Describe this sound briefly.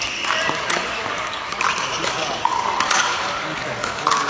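Pickleball paddles hitting plastic pickleballs: sharp pops repeating through the rallies. People talk throughout in the background.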